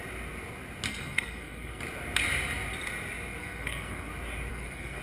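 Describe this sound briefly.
Echoing hall ambience of an indoor sand volleyball court.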